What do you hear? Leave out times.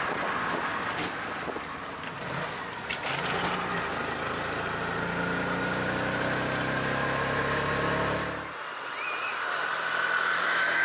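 Auto rickshaw (tuk tuk) engine running, heard from inside the open passenger cabin as it drives.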